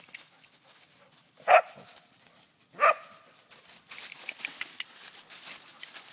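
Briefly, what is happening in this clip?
Dog barking in short, sharp barks.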